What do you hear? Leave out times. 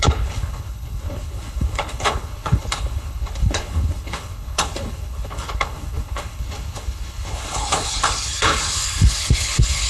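Scattered clicks and knocks of hands handling cables and connectors inside a steel PC case.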